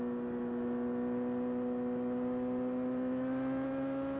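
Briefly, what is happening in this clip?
Kawasaki ZX10R's inline-four engine through an Akrapovic exhaust, heard from the rider's seat while riding.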